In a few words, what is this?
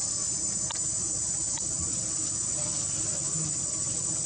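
insects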